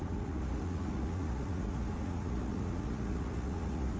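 Diamond DA42 VI's twin Austro AE300 turbodiesel engines and propellers droning steadily, heard inside the cockpit on short final with power reduced for landing.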